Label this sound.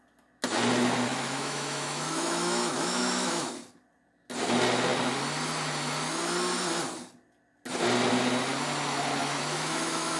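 blender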